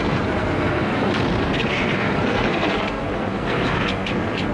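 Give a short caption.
A dense, continuous din of gunfire and explosions, with a few sharper cracks standing out.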